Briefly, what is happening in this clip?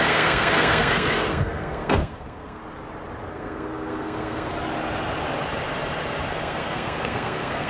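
A car engine running steadily.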